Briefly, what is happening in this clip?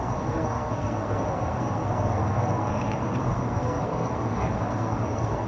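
Crickets chirping steadily.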